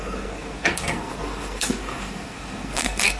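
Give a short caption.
Scissors snipping in short runs of quick sharp snips, a few at a time, with quiet pauses between the runs.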